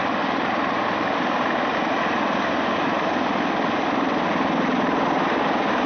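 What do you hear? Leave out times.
V-22 Osprey tiltrotor coming in to land, its proprotors and engines making a loud, steady roar. The roar grows gradually louder as the aircraft descends.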